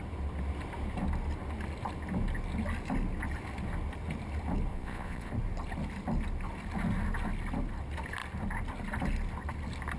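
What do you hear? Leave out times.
Water lapping and splashing against a kayak's hull as it moves, with scattered small splashes and drips over a low steady rumble.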